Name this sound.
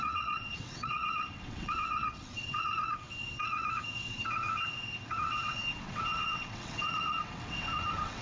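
garbage truck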